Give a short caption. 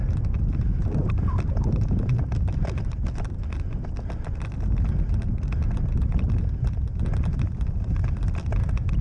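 A wheeled dryland dog rig rattling and jolting over a rough grass track at speed as two huskies pull it, with steady wind rumble on the head-mounted camera's microphone.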